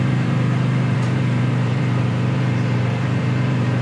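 A steady low machine hum with a faint hiss over it, unchanging throughout.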